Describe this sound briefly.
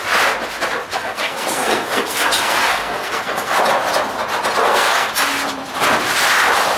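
Hand shears cutting thin sheet steel: irregular crunching snips, with the loose sheet scraping and flexing.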